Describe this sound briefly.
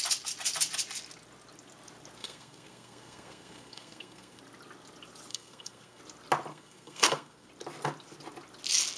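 Water splashing and dripping at the surface of a freshwater aquarium during hand-feeding of tinfoil barbs. There are three clusters of sharp splashes.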